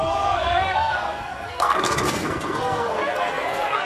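Many crowd voices calling out while a bowling ball rolls down the lane, then the ball crashes into the pins about two seconds in, and the voices carry on.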